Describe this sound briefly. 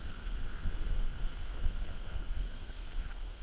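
Wind buffeting the microphone, a low rumble that gusts and eases unevenly over a faint steady hiss.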